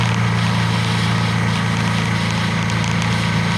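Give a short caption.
Motorcycle engine running steadily under wind and road noise while riding.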